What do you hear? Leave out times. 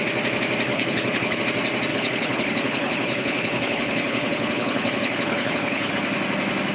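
Paper napkin making machine with two-colour printing running: a steady, fast mechanical clatter and hum.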